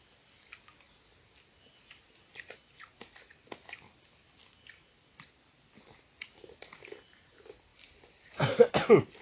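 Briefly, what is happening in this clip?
Steady high-pitched insect drone, typical of crickets, with faint scattered small clicks and taps.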